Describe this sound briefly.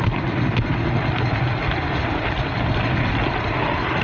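Train of live-steam garden-railway log cars rolling close past behind a modified Accucraft Ruby, a dense clatter and crackle of small wheels on the track.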